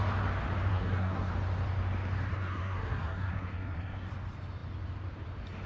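Road traffic crossing the concrete bridge overhead: a steady low rumble with tyre noise that swells at the start, again midway, and near the end as vehicles pass.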